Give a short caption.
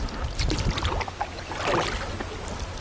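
Small inflatable boat being moved by hand through marsh water.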